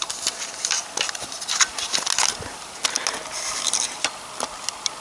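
Irregular sharp crunches and clicks at close range, about a dozen of them and loudest near the middle, over a faint steady hiss.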